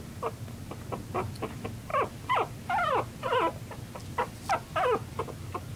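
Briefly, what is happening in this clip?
Three-week-old puppies yelping and squeaking as they play-fight.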